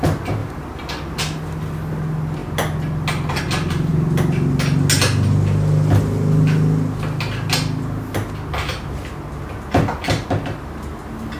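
Scattered metallic clicks and knocks of a hand tool working the bar-mounting nuts on a chainsaw as they are tightened down. A low steady hum sits underneath through the middle.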